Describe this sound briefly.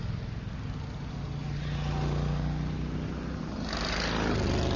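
A procession of large touring motorcycles riding past one after another, their engines keeping up a steady low rumble.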